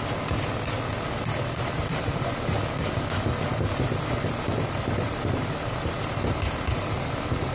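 Omelette frying in a nonstick pan: a low sizzle with scattered pops and ticks. A slotted plastic spatula scrapes and taps in the pan as it moves the setting egg about.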